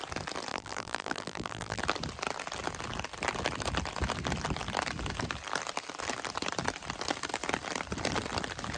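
Heavy stormy rain: a steady hiss of downpour with dense crackling of drops striking close by.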